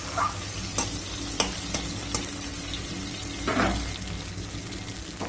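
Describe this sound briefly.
Potato chunks with sliced onion and whole spices sizzling steadily as they fry in oil in a kadai.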